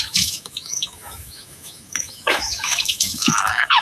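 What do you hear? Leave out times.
Rose-ringed parakeets feeding: scattered sharp clicks and taps of beaks pecking corn kernels on a plastic table, with faint short chirps.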